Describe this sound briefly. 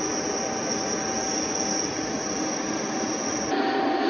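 Steady jet turbine whine: a high tone and a mid tone over a rushing noise.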